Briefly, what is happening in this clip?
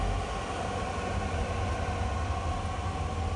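Old industrial electric motor running with a steady hum and whine of several held tones, over a low uneven rumble.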